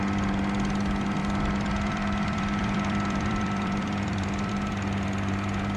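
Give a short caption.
Small outboard motor running steadily at a constant pitch, driving the boat along at speed.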